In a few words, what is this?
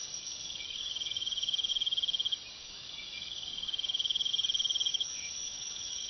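cricket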